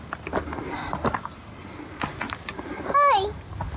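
Footsteps on a rocky, stick-littered forest trail, scattered light clicks and crunches. About three seconds in, a child gives a short high-pitched call with a wavering, falling pitch.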